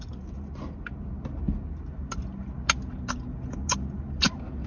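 Several short sharp lip smacks as food is licked off the fingers, over a steady low hum in a car's cabin.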